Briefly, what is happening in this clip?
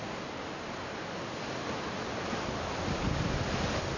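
Atlantic Ocean surf washing continuously onto the shore, with wind buffeting the microphone.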